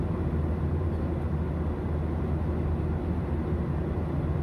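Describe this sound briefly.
Boeing 737 cabin noise in flight, heard inside the cabin from a window seat beside the engine: a steady low rumble of jet engines and airflow with a constant hum, unchanging throughout.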